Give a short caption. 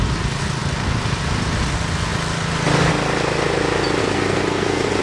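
PANTER FD-344-HG walk-behind tall-grass cutter with its 344 cc Briggs & Stratton petrol engine, running steadily under load as its mulching blade cuts tall grass.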